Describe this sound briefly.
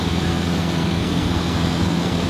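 Cabin noise of a small propeller airplane in flight: the engine and propeller drone at a steady pitch, with a constant rush of air behind it.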